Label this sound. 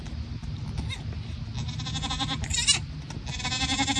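goat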